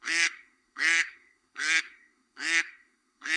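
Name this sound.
bird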